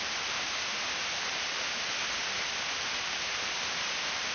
Sound of a fountain in a square. The fountain was recorded in Larissa, Greece.
If you want, you can always buy me a coffee. Thanks!